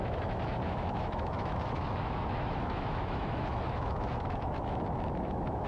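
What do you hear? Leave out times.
Wind rushing over the microphone and water spray hissing as a Kawasaki Ultra 310 LX jet ski slows from high speed.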